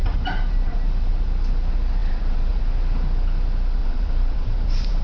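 Interior running noise of an electric passenger train, a steady low rumble as it rolls slowly past a station. A short hiss sounds near the end.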